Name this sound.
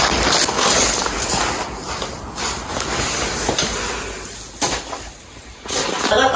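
voice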